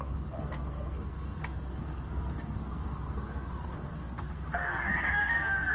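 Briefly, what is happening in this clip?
Newborn husky puppies crying in high-pitched squeals.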